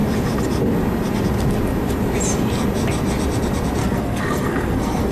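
Felt-tip marker being stroked back and forth over tracing paper to blend colour: a faint, dry scratching of short repeated strokes.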